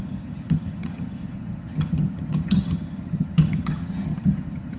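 Scattered computer mouse and keyboard clicks from someone working at a desk, a few at a time, over a faint steady hum. One louder click comes near the end.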